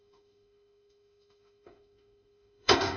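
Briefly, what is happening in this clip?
Metal fork clinking a few times against a frying pan while eating, over a faint steady hum.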